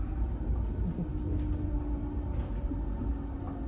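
Steady low rumble of a passenger train heard from inside the carriage, with a faint steady hum above it.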